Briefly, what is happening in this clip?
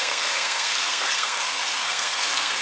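Steady hiss of water running from a bathroom tap, with a few light splashes as a small dog is washed by hand in a bowl of water.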